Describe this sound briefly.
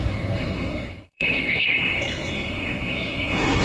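Small birds chirping and trilling in repeated short calls.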